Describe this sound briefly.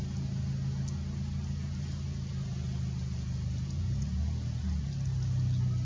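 A steady low engine hum.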